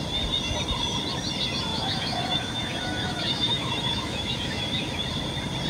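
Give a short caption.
Rural dawn ambience: a steady high insect trill under scattered bird chirps.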